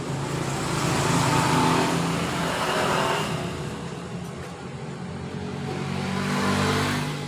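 Engine noise from passing road vehicles, swelling and fading twice: loudest about two seconds in and again around seven seconds, dying away near the end.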